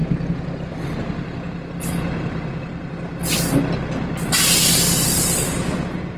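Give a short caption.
Tank-delivery lift truck's engine running at idle.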